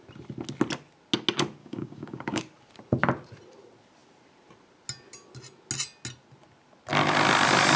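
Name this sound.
hand drill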